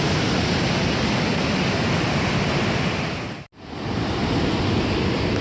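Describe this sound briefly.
Waterfall rushing over rock ledges.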